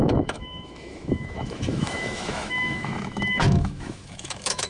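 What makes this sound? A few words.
car engine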